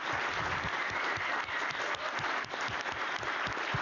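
An auditorium audience applauding steadily, many hands clapping together.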